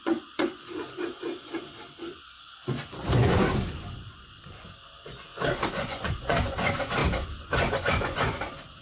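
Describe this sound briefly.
Wood being worked by hand in bouts of quick, uneven rasping strokes.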